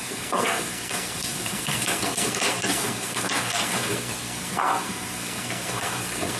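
Cats' claws scratching and tapping on a wooden desk as a kitten clings to its edge, a scatter of light clicks and scrapes with a sharp knock about four and a half seconds in, over a low steady hum.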